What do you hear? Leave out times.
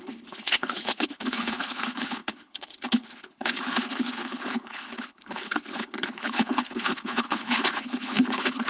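Paper, foil and cardboard rustling and scraping as crumpled paper and foil are packed into a cardboard box lined with paper egg cartons. The noise comes and goes with short pauses.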